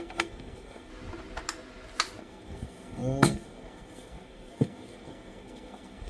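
Sharp plastic clicks and knocks from a Tefal steam iron's plastic housing being flexed and handled to check the newly screwed repair, with a short creak about three seconds in.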